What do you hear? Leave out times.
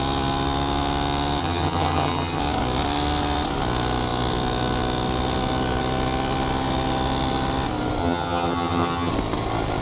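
Suzuki LTZ400 quad's liquid-cooled single-cylinder four-stroke engine pulling under load while being ridden, its note holding fairly steady.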